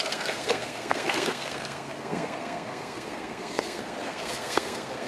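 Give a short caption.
Steady rush of a small stream.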